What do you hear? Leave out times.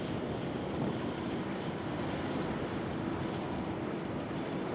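Farm tractor towing a beach-cleaning sand sifter: the engine runs steadily under the machine's continuous rattle, slowly growing quieter as it moves away.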